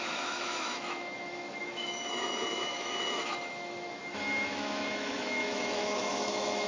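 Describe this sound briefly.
Bandsaw running and ripping hardwood boards into strips.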